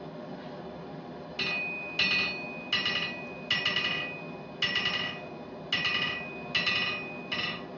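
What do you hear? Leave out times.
A hammer striking a steel anvil about twenty times in two runs with a short pause between, each blow ringing with a clear high tone. Underneath, the forge runs with a steady low roar.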